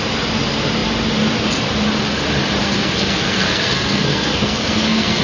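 Steady city traffic noise with a low engine hum running under it.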